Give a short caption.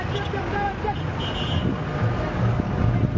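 Street traffic from a convoy of police pickup trucks and other vehicles driving along a town road.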